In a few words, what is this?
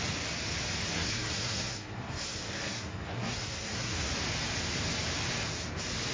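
spray gun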